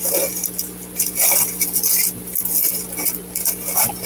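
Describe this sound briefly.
Clear plastic packaging of a diamond painting kit crinkling and rustling as it is handled and folded, with scattered light clicks and taps.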